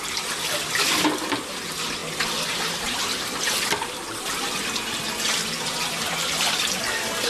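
Water running and splashing in a live lobster holding tank as a hand reaches in to pull lobsters out, with a couple of sharp knocks.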